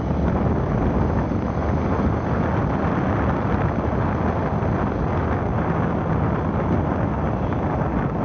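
Steady wind rush buffeting the microphone on a moving motorcycle, mixed with the bike's engine and tyre noise.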